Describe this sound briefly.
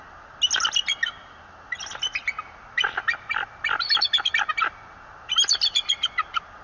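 Bald eagles calling: series of high, rapid chittering notes, repeated again and again with short pauses, as an adult drives a juvenile off its perch.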